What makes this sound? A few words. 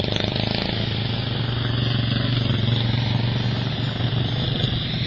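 lawn mower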